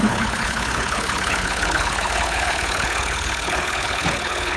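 Massey Ferguson 260 turbo tractor's three-cylinder diesel engine running steadily at low revs.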